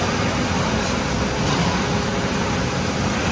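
Steady, even rushing noise with a faint hum and no distinct events: the background air and fan noise of a large training hall.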